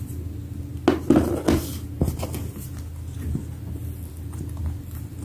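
Hands handling a flexible silicone mould and cured epoxy resin pieces: a few quick knocks and clicks, the loudest about one to one and a half seconds in, with smaller ones later, over a low steady hum.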